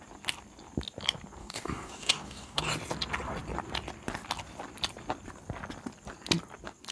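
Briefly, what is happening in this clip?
A person chewing a mouthful of rice and stuffed okra, a busy run of short crunches and wet clicks. Fingers mix rice on a steel plate between mouthfuls.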